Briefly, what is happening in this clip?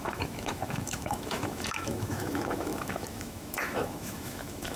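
Close-up chewing and biting of strawberry chaltteok ice, mochi rice cake wrapped around ice cream.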